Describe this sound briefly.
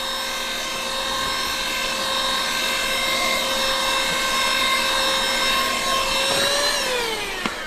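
Hokey battery-powered handheld vacuum running with a steady motor whine and rush of air as it sucks dirt off a cloth.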